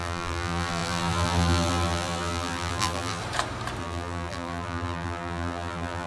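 A low engine rumble, like a motor vehicle passing, swells about half a second in and then eases off. Two short sharp clicks come about two and a half seconds in as hair clips are picked out of a small plastic box.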